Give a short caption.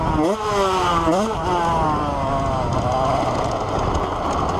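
Honda CR85's two-stroke single-cylinder engine revving hard under full throttle and easing off again and again while ridden on a dirt track. Its pitch climbs and drops repeatedly as the rider shifts and rolls off.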